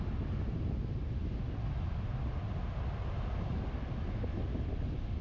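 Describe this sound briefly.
Wind buffeting the microphone, a steady low rumble that covers everything, with sea surf washing faintly behind it.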